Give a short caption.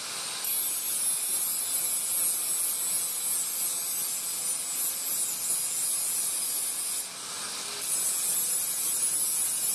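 Handheld electric angle grinder grinding the edge of a forged steel billhook blade.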